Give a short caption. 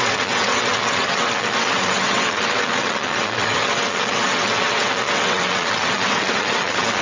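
Fiber laser marking machine with a rotary axis running while it engraves around a turned part.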